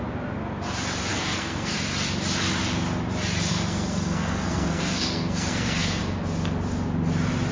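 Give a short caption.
A large engine runs steadily close by, its hum growing slightly louder.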